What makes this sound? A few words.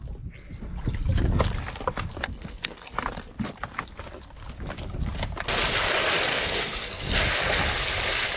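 pouring water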